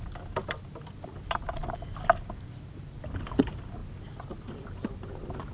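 Small fishing boat drifting on calm water: scattered light knocks and clicks at irregular times over a steady low rumble.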